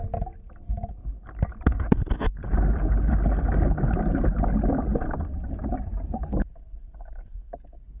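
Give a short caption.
Underwater sound of a scuba diver in a flooded cave.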